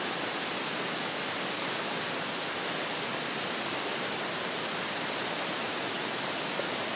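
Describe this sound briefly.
A wide curtain waterfall pours over mossy rock into churning white water below, making a steady, even rush of falling and tumbling water.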